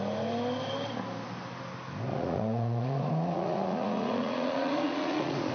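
Car engine accelerating hard, the pitch climbing through the revs, dropping back about two seconds in and again near the end as it shifts up a gear.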